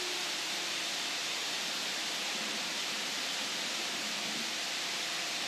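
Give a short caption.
STIHL pressure washer running, its jet of water spraying onto concrete walls, a steady loud hiss with the machine's motor under it. It starts abruptly just after the opening and runs without a break.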